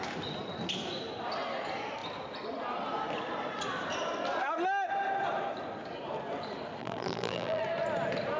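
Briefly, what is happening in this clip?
Basketball game in a gymnasium: a ball bouncing on the hardwood floor, sneakers squeaking a couple of times, and echoing voices of players and spectators.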